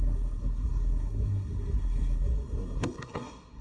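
A ground firework fountain burning over a steady low rumble, then three sharp cracks about three seconds in as it bursts out.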